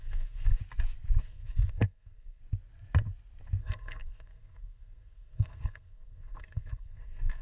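Running footsteps and the jolting of a body-worn camera, a string of low thuds, with a few sharp clicks about two and three seconds in. The thudding eases off in the middle and picks up again near the end.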